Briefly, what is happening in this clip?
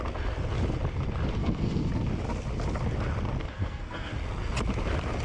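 Wind buffeting the microphone, a loud steady rumble with a rushing hiss over it.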